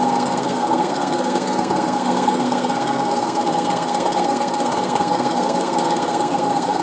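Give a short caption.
Home-movie film projector running: a fast, even mechanical clatter with a steady hum under it.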